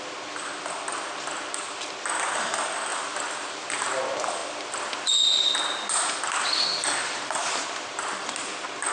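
Table tennis ball clicking off bats and table in a rally, a few sharp knocks about a second apart in the second half, over the murmur of voices in a sports hall. Two short high squeaks, one about five seconds in and another shortly after, are the loudest sounds.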